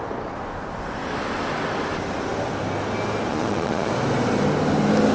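Road traffic: a motor vehicle approaching on the street, its engine hum growing steadily louder.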